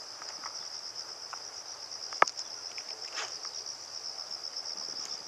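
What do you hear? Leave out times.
Insects trilling steadily at a high pitch with a fast, even pulse.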